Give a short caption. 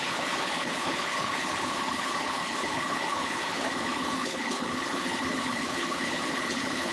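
Mantis shrimp deep-frying in a wok of hot oil.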